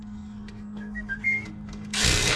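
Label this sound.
whistling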